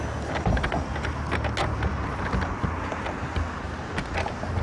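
Plastic third brake light housing knocking and clicking against the van's roof as it is pressed into its slot by hand. There are a few sharp knocks, the loudest about half a second in, over a steady low background rumble.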